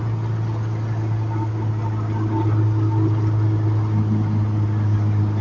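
Honda Civic EK hatchback's swapped-in K24A2 four-cylinder engine running at a steady cruise, heard from inside the cabin as a low, even drone that gets a little louder about two and a half seconds in.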